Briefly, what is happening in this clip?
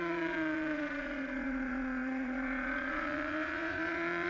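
Honda sportbike engine running at high revs on track, heard from onboard: a strong, steady note whose pitch sags and rises with the throttle through the corners.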